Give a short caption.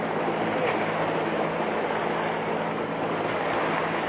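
Water rushing and splashing along the hull of a moving boat, with a steady low hum underneath from the boat's motor.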